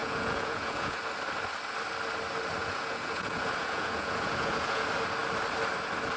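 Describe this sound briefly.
Motorcycle running on the move, with wind noise on the microphone.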